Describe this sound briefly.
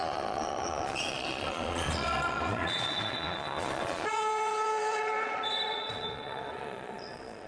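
Live basketball play on a hardwood court in a reverberant sports hall: the ball bouncing, with players' voices and short squeaks.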